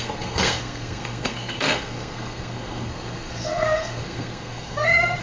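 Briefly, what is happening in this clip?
Domestic cats: two sharp knocks with a few lighter clicks.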